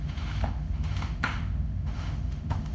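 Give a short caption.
Siberian husky crunching nacho chips off the floor: an irregular run of crisp crunches and cracks, a few sharper than the rest, over a low steady hum.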